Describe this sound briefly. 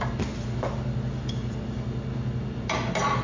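Metal optical mounting hardware clicking and tapping as parts are handled and fitted.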